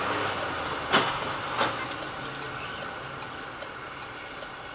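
Steady road and tyre hiss on a wet road heard from inside a car, with two sharp knocks, one about a second in and another just under a second later.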